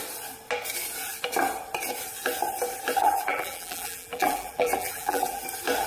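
Wooden spatula stirring sugar and water in a stainless steel saucepan, scraping and knocking against the pan in repeated strokes about two a second. The sugar granules are still undissolved: the first stage of making the sugar syrup.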